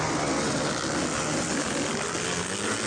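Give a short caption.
Onboard sound of a supermoto motorcycle racing on a muddy dirt section. Its engine is revving, the pitch rising and falling, over steady wind noise on the microphone.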